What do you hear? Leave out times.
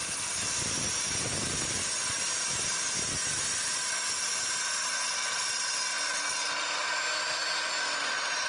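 Angle grinder with an abrasive cutting disc, mounted as a pendulum chop saw, switching on sharply and cutting through a brick.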